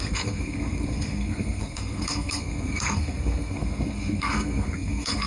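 A handful of light clicks and taps of a metal spoon against a glass sauce jar as sauce is scraped out, spaced irregularly over a low steady hum.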